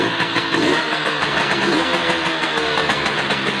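Suzuki RC two-stroke motorcycle engine running, the throttle blipped so the revs rise and fall three times: right at the start, about a second in and about two seconds in, then settle to a steady run.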